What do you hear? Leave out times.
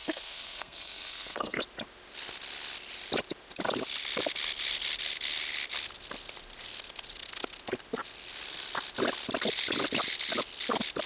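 Hand wire brushes scrubbing rust off steel 3D-printer Z-axis rods: uneven scratchy strokes mixed with many small clicks and knocks of metal.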